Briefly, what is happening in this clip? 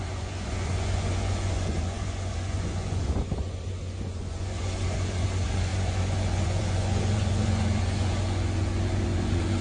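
Tractor-driven NVT tokri-model multicrop thresher running steadily while threshing chickpea plants, a loud steady low machine hum from the tractor engine and threshing drum.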